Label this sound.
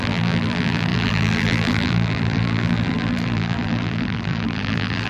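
motor vehicle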